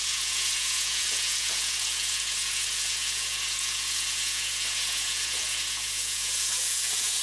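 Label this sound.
frying vegetables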